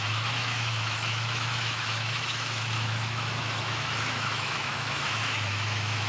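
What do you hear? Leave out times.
Tracked tank on the move: its engine runs with a steady low drone under the clank and squeal of its tracks.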